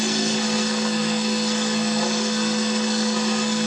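Electromagnetic engine and generator running steadily under the load of a bank of incandescent bulbs: a constant hum with one strong low tone and many steady overtones above it.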